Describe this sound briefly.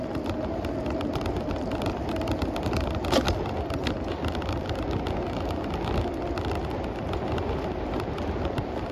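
Steady riding noise of a bicycle, its tyres rolling on the pavement.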